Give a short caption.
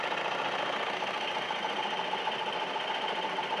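Beldray Sonic Multiclean cordless floor cleaner running with its pads off the floor, the motor driving the microfibre pads in a fast oscillating scrub of about 900 oscillations a minute. A steady mechanical hum that holds without change.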